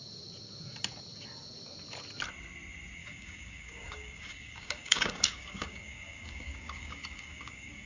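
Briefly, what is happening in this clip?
Scattered small clicks and knocks of hard plastic parts of an RC dump truck's chassis being handled and pried apart.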